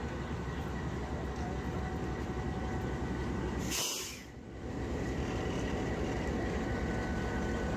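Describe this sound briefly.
GE U20C diesel-electric locomotive running steadily under power as it pulls out, its engine drone loud and even.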